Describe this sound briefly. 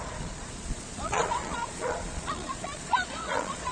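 A dog barking.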